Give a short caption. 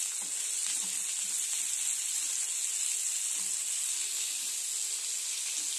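Chopped onion, tomato and green chillies sizzling steadily in hot oil in a nonstick frying pan, being fried until soft. A wooden spatula stirs through them now and then.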